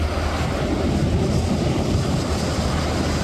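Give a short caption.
Small waves lapping and washing up onto a sandy shore, a steady rushing wash.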